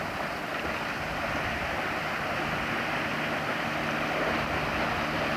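Motorboat engine running with a steady low drone, under wind and water noise, growing slightly louder toward the end.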